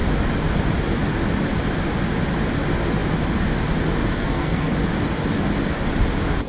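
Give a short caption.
Wind buffeting an outdoor camera microphone: a steady rushing noise with a heavy, uneven low rumble.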